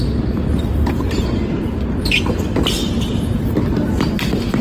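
A steady low room murmur, with several sharp knocks in quick succession a little after four seconds in.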